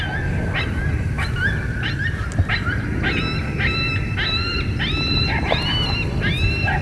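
Predator call sounding a fast run of dog-like whimpering yelps, about two to three a second, each jumping up in pitch and then holding; the yelps turn higher and fuller about halfway through. It is the calling that is luring a coyote in.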